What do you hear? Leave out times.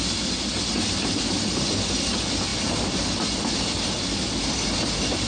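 Narrow-gauge train running at speed: a steady rumble and clatter of the carriage wheels on the track.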